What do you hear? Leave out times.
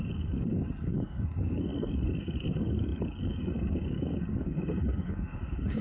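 Diesel locomotive of a slow freight train running toward the listener, a heavy low rumble of its engine and train throughout.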